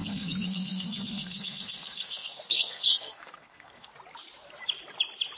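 A small songbird singing: a fast trill of rapidly repeated high notes, a few louder separate notes about two and a half seconds in, a short pause, then another fast trill starting about four and a half seconds in.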